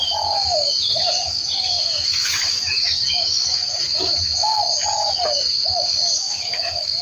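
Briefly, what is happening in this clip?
Insects droning steadily at a high pitch, with a bird calling over and over in short notes that bend in pitch, and a few higher chirps.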